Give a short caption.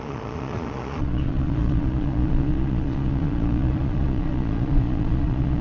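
Farm tractor engine running, heard in several short takes that cut from one to the next.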